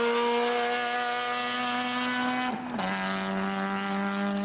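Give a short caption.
Honda Civic 2.0 four-cylinder engine at full throttle on a standing-mile run.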